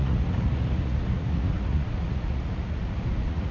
poznan, windy hill district, apartment - storm
11 May 2012, 21:57